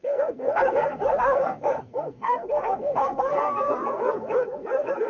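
Several dogs barking in quick, overlapping barks that come nearly without pause from about half a second in.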